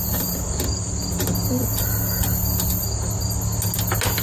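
Steady high trilling of crickets in the background, with faint ticks of hands working at small wiring hardware and one sharp click near the end.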